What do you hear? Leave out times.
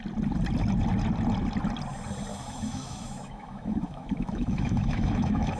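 A scuba diver breathing through a regulator underwater. Each breath is a short hiss on the inhale.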